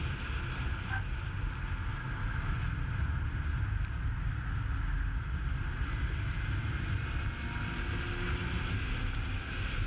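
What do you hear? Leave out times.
Holden VY Commodore's 3.8-litre V6 running hard on a race circuit, its pitch drifting up and down gently with throttle and gear changes. It is heard under heavy rumbling wind and tyre noise on an exposed, low-mounted microphone.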